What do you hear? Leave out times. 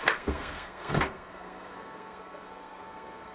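Scattered small metallic clicks and rattles of a hex driver and screws being worked out of an RC helicopter's carbon-fibre frame.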